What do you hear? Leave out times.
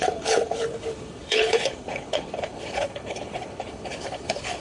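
Plastic spatula scraping and tapping in a metal camping pot, mashing a fish stock cube into oil and lemon juice.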